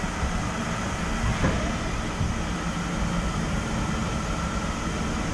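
Nakamura-Tome TW-20 CNC lathe running with its spindle turning: a steady mechanical hum with a faint high whine, and a light tick about one and a half seconds in.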